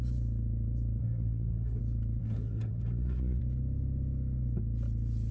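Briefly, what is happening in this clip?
Chevy Malibu heard from inside its cabin while driving: a steady, loud low drone of engine and road noise.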